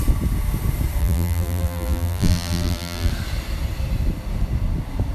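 ScotRail electric multiple unit running past along the platform: a steady low rumble of wheels on rail with many short clicks. A burst of hiss comes in about two and a half seconds in.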